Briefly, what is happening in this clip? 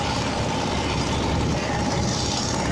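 A boat's engine running steadily, with a constant whine over a wide rushing noise.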